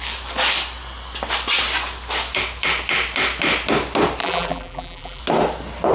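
Small hammer tapping wooden plugs into stripped screw holes in an old wooden board. A few scattered knocks come first, then a quick run of light taps about four a second, then two heavier blows near the end.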